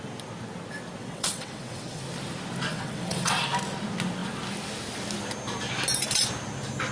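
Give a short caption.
Sharp clicks and taps of small hand tools and parts against a stone countertop.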